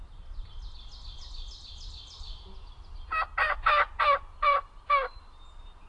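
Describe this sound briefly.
Wild turkey jakes gobbling.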